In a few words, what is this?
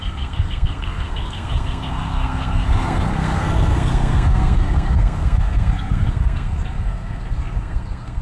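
animal call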